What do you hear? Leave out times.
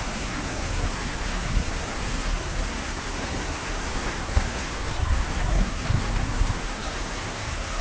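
Steady heavy rain in a thunderstorm.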